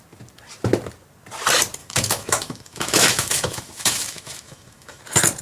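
Plastic shrink wrap crinkling and tearing as it is stripped off a sealed trading-card box. It comes in several short bursts, with one more crackle near the end as the cardboard box is handled.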